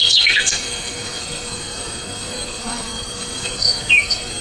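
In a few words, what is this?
songbird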